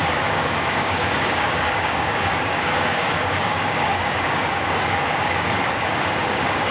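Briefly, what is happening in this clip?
LRT Jabodebek train running slowly past on the elevated track: a steady, even running noise with a faint held tone through it.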